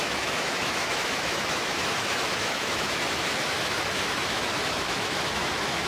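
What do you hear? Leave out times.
Steady rushing of water spilling over a river weir, an even hiss with no breaks or strokes.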